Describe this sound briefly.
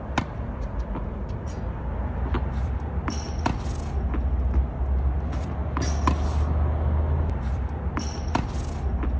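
Tennis ball being struck with a racket and bouncing on a hard court.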